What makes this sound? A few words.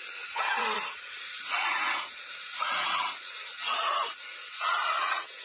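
breath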